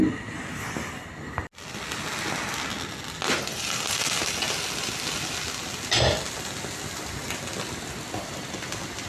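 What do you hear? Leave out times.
Egg mixture for an omelette sizzling quietly in a frying pan.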